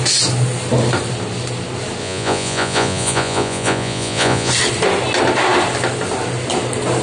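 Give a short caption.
Silicone spatula scraping, folding and pressing sticky glutinous rice dough against a non-stick wok, giving scattered soft clicks and scrapes in short clusters. A steady low hum runs underneath.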